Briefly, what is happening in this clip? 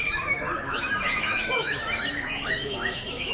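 Many caged white-rumped shamas singing at once: a dense, unbroken chorus of overlapping whistles, chirps and gliding notes.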